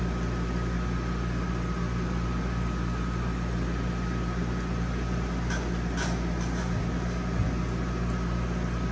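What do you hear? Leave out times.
A steady low mechanical hum with a faint high whine over it, unchanging throughout.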